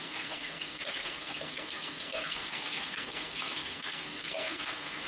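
Kitchen faucet running into a stainless steel sink while AeroPress parts are rinsed under the stream. The water hisses steadily, with a few light knocks scattered through it.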